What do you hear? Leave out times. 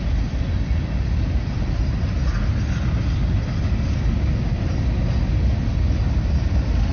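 Freight cars of a manifest train rolling past: a steady low rumble of steel wheels on rail, with a few light clicks along the way.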